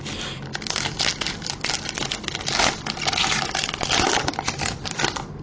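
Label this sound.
card pack wrapper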